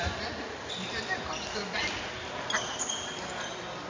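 Sports-hall sounds with indistinct voices of players and onlookers. A sharp thump comes just after the start and a smaller one about three-quarters of the way through, with short high squeaks in between, echoing in the large hall.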